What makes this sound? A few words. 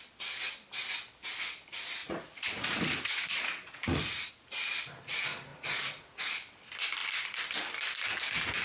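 spray can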